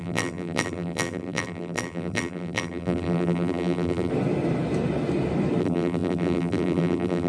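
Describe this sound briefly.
Hand hammer striking a hot laminated 1084/15N20 steel blade on an anvil during forging.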